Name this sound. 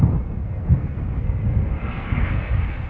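jet airliner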